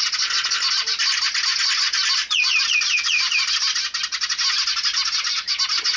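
Dense, unbroken chirping and chattering of several birds. A little past two seconds in, a quick run of about six falling notes stands out.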